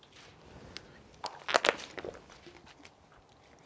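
Short burst of crinkling and crackling from a plastic water bottle being handled, loudest about two seconds in, with a few faint clicks around it.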